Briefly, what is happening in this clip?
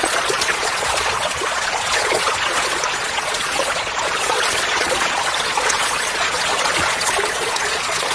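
Shallow stream running over rocks, a steady, unbroken trickle of water over stones.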